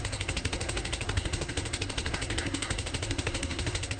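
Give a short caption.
Engine driving a tubewell pump, running at a fast, even knocking beat, over the rush of water gushing from the outlet pipe into the concrete tank.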